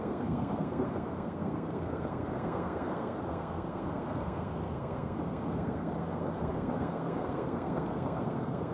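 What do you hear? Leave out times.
Choppy sea water lapping and sloshing steadily around a kayak close to a rocky shore.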